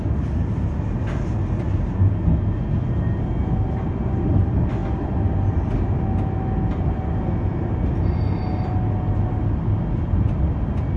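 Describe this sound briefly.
Alstom Citadis Dualis tram-train running along the line between stops: a steady low rumble of wheels on rail.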